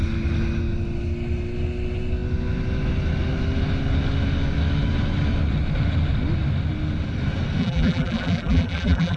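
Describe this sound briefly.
Yamaha FZ6 inline-four motorcycle engine running at road speed under a heavy rush of wind on the microphone.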